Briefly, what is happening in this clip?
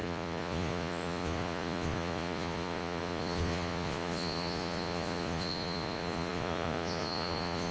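Basketball game in play on an indoor court: the ball bouncing as it is dribbled, with short high squeaks of sneakers on the floor, in a large echoing hall.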